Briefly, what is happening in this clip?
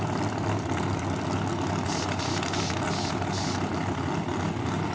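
Two Pro Outlaw 632 drag cars' big-block V8s running at the starting line.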